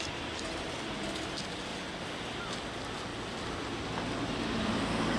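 Steady outdoor rush of wind and distant traffic, with a few faint clicks early on; about four seconds in it grows louder as an unseen vehicle approaches.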